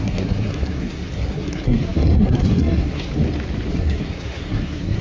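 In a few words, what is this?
thunder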